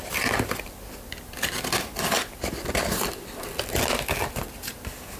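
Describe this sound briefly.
Utility knife slicing through packing tape on a cardboard box: irregular scraping, tearing strokes of the blade through tape and cardboard, with sharp clicks and knocks as the box is handled.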